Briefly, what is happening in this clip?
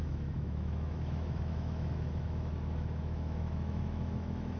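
Side-by-side UTV engine running steadily under way.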